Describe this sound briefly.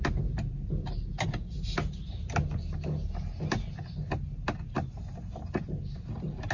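A screwdriver working the mounting screws of an instrument cluster, giving a run of sharp, irregular clicks of metal on metal and plastic.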